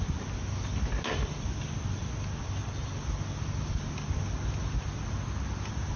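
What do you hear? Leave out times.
A steel-frame folding bike being folded: a handful of short, sharp clicks and knocks spread out as the frame hinge's quick release and locking pin are worked.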